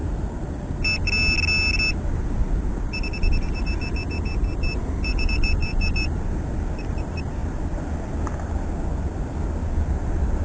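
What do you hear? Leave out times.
Metal-detecting pinpointer beeping in short bursts and rapid pulses of a high tone as it is probed in a dug hole of soil, over a steady wind rumble on the microphone.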